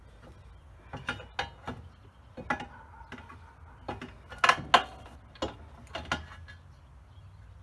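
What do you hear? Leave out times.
Hand tools working bolts loose on a car's rear suspension trailing arm: irregular metallic clicks and clanks, with bursts of ratchet-wrench clicking, coming in clusters with short pauses between.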